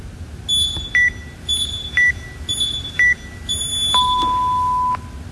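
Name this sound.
timer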